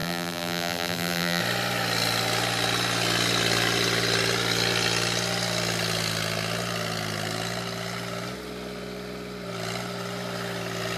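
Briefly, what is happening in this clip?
Sonalika DI-42 RX 4x4 tractor's diesel engine running steadily as it works through deep paddy-field mud.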